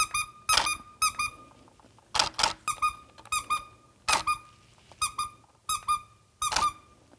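Squeaky plush dog toy squeezed in quick runs of short, high chirps. A few sharp clicks fall among them.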